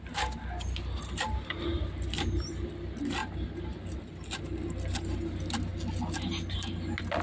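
Leafy greens being sliced by hand against an upright bonti blade: sharp snicks as the stems are cut, roughly one a second, with a louder one near the end.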